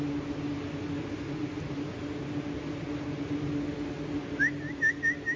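A steady low electric hum runs throughout. About four and a half seconds in comes a short rising whistle, then a quick run of about five high chirping whistled notes.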